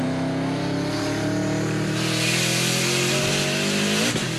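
Turbocharged Subaru WRX flat-four (a JDM EJ-series motor with a Forced Performance turbo) pulling under acceleration, heard from inside the cabin. The engine note climbs steadily, a turbo hiss builds about two seconds in, and near the end the revs drop sharply as the throttle comes off or a gear is changed.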